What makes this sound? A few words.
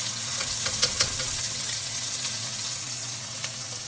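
frying food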